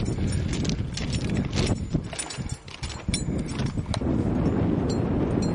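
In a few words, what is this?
footsteps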